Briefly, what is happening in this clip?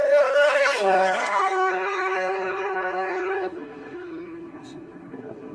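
A Kawasaki sport bike accelerating hard.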